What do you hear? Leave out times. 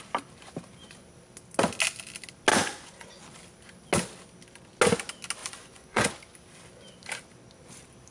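Machete chopping and splitting green bamboo: irregular sharp strikes.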